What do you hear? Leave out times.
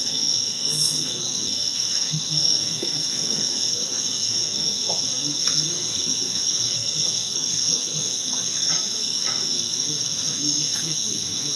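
Steady chorus of night-singing insects: a continuous high-pitched trill at two pitches, unbroken and even in level.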